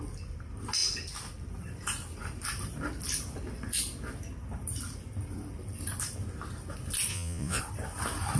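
Close-miked chewing and wet mouth smacks of someone eating kimchi and rice by hand, with sharp lip-smack clicks scattered throughout, the loudest a little over half a second in and again about three-quarters of the way through.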